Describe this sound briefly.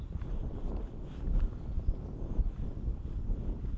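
Wind rumbling on the microphone while walking outdoors in wellies.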